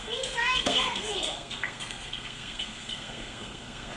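A young child's high-pitched wordless vocal sounds, short rising squeals and calls in roughly the first second, then only quiet room noise.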